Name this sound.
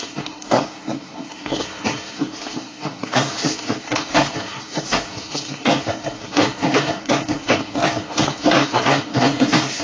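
mixing bowl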